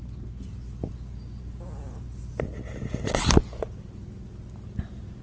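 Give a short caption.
A small poodle's claws tap on a hardwood floor now and then.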